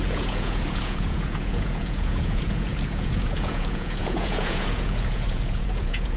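Steady outdoor noise of wind on the microphone and river water lapping against shoreline rocks, over a steady low hum.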